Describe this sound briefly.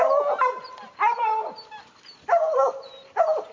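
Hunting hounds barking treed at a mountain lion up in a tree: several dogs bark over one another in quick runs with short pauses between them.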